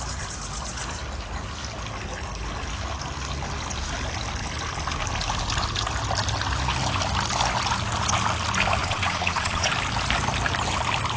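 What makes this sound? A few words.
water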